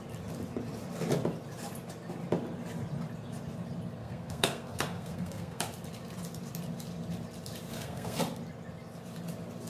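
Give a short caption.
A cardboard courier box being opened and handled by hand: scattered sharp knocks, taps and scrapes of cardboard and packing, a few louder than the rest, over a steady low hum.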